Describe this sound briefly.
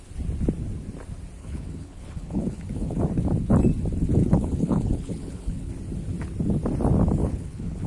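Footsteps on a dirt footpath.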